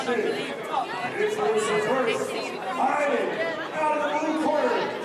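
Crowd chatter: several people talking over one another at once, with excited, overlapping voices and no single clear speaker.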